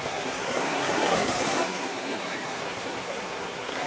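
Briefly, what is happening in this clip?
Beach ambience.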